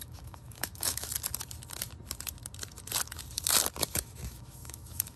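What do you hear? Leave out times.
A 2023 Panini Prizm football card pack's foil wrapper being torn open and crinkled by hand.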